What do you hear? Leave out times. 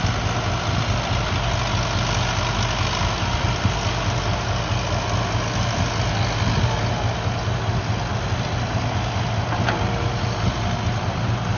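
Steady low drone of diesel engines: a Cat 312 hydraulic excavator working as it loads soil into a dump truck, with the Mitsubishi Fuso dump truck's engine idling beside it.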